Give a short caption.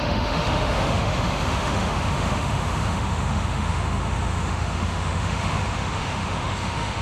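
A motor vehicle running, with a steady, even noise of engine and road.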